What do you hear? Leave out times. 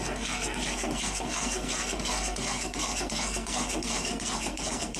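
Metal spatula stirring and scraping thick semolina-and-milk sheera around a metal kadhai in quick repeated strokes.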